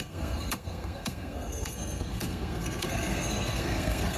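A steel knife scraping the scales off a large carp on a wooden chopping block, each stroke a sharp click, about two a second, pausing and then clicking once more near the end.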